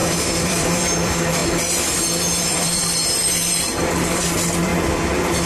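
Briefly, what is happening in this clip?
Loaded iron-ore gondola wagons of a freight train rolling past, a steady rumble of wheels on rail with a steady low hum underneath.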